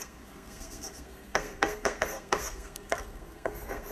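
Chalk writing on a blackboard. After a quiet second and a half comes a run of short scratches and taps, one for each stroke of the chalk.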